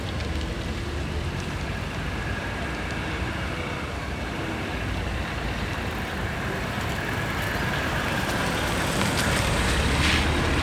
Stockholmer/Gotenburger Straße, Berlin - people, bikes, and a car passing by, birds.
[I used the Hi-MD-recorder Sony MZ-NH900 with external microphone Beyerdynamic MCE 82]
13 October 2012, ~14:00